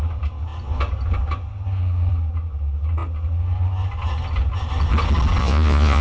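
Competition car's engine and drivetrain heard from inside its stripped, roll-caged cabin during an autocross run, a loud low rumble with a few sharp knocks and rattles. From about four and a half seconds in it grows louder and fuller.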